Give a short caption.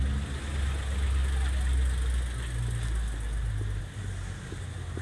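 Street background: a steady low rumble with faint voices of people nearby.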